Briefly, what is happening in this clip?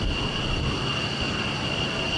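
Boeing KC-135 Stratotanker's turbofan engines: a steady jet whine with high tones as it lands.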